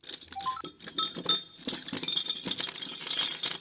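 Loose steel bearing balls clinking and rattling against one another and against the steel rings of a large ball bearing as they are handled and fed into it, with a few short ringing notes in the first second and a half.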